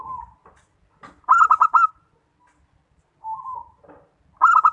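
Zebra dove (perkutut) singing two phrases. Each is a soft opening note followed about a second later by a quick run of four loud coos.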